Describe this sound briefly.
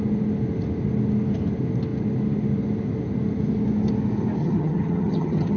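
Steady cabin noise of a jet airliner taxiing, heard from inside at a window seat: the engines run at taxi power with an even low hum and a couple of steady tones.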